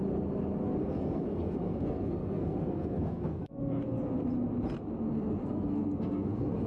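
Tram running across a bridge: a steady rumble of wheels and running gear under a constant motor hum, broken by a momentary dropout about three and a half seconds in.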